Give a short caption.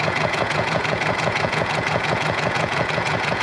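Isuzu 2AB1 two-cylinder marine diesel running steadily at idle on a test stand, a rapid, even train of firing pulses.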